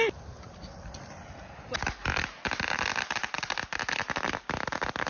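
A string of firecrackers going off, a rapid irregular run of sharp cracks starting about two seconds in.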